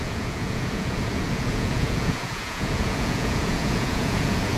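Swollen, muddy mountain torrent rushing fast over rocks and boulders: a steady, loud rush of water.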